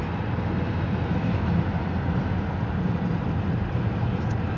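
Steady engine and tyre noise inside a moving car's cabin. It is a constant, mostly low-pitched drone.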